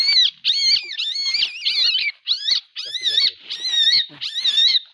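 A juvenile Asian palm civet giving a rapid series of high, arching squealing calls, about two a second. These are aggressive, agitated calls.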